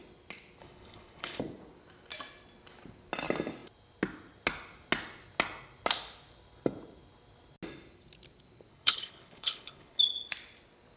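A hatchet splitting thin kindling sticks off a block of wood, tapped through with a small hammer: a run of sharp, irregular wooden knocks about one or two a second, with a couple of metallic clinks that ring briefly near the end.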